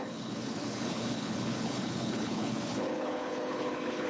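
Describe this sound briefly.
Union Pacific intermodal freight train passing.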